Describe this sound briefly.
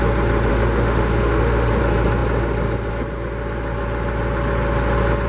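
Tractor engine idling steadily, a constant low running sound throughout.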